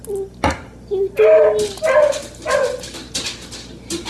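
A toddler's short, high-pitched wordless vocal sounds, three or four in a row, with a single sharp knock just before them.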